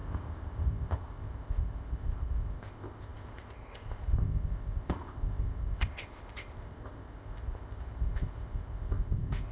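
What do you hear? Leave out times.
Doubles tennis rally on a hard court.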